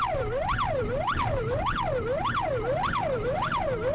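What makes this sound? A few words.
siren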